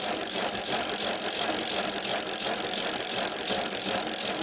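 Bicycle mechanical sound: a steady rattle with regular light ticks a few times a second, typical of a mountain bike's drivetrain.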